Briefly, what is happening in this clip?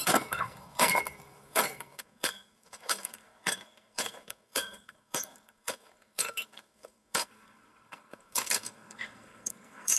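Metal parts of an outboard motor clinking and knocking, each hit with a short ring. A few scattered clinks come first.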